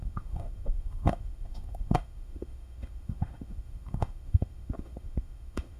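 Close-miked chewing of a cream-topped strawberry: irregular wet mouth smacks and clicks, with a few sharper ones spread through.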